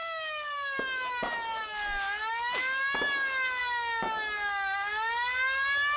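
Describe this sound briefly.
A police siren wailing.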